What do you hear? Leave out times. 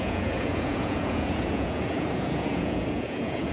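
Freight train passing close by at speed.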